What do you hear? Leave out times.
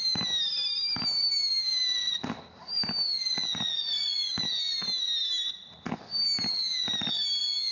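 Whistling Whirl Floral spinning firework screaming: a shrill whistle that keeps sliding down in pitch in quick repeated sweeps, with many sharp cracks throughout.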